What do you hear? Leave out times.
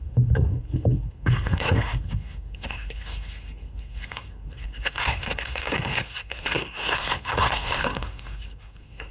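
Hands tearing open and crinkling a clear plastic wrapper off a bar of soap. The wrapper crackles in loud bouts.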